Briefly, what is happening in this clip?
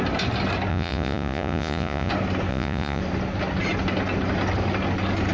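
Komatsu crawler excavator's diesel engine running steadily as the machine travels on its steel tracks, the tracks clanking and rattling throughout.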